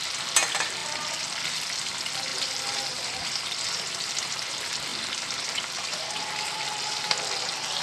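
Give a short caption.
Pomfret braising in a frying pan, the sauce sizzling and bubbling steadily.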